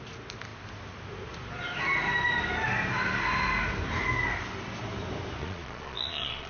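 A rooster crowing once, a long call of several held notes starting about one and a half seconds in. A small bird gives a short, high chirp near the end.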